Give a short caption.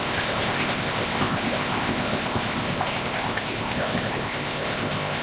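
Motor yacht under way at steady cruising speed: the engine's low, even hum under a steady rush of water along the hull.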